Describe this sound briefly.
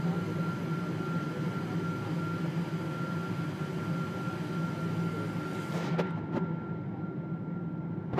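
Cabin noise of a Boeing 777-200ER taxiing, its Rolls-Royce Trent engines at idle.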